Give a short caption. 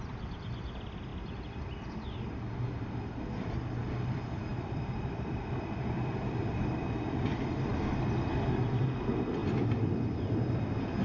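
Alstom Citadis low-floor electric tram running past.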